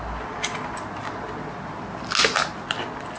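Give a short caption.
Stiff printed card pieces of a pull-back toy plane kit being pressed out of a die-cut sheet and fitted together by hand: irregular small snaps, clicks and crinkles, some much sharper than others.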